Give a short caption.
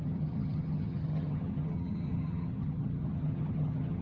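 Steady low rumble of a Shinkansen bullet train running, heard from inside the passenger cabin.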